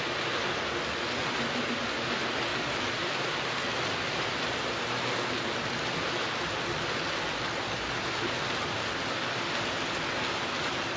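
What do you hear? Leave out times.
HO-scale model freight trains rolling along the track: a steady, even rushing hiss of many small metal wheels on the rails as the cars pass.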